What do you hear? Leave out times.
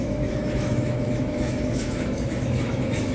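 Steady low hum of a supermarket's machinery.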